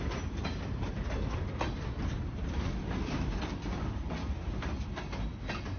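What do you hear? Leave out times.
Empty steel gondola cars of a freight train rolling past: a steady low rumble with repeated clicks and clanks from the wheels over the rail joints, and a few brief high squeaks.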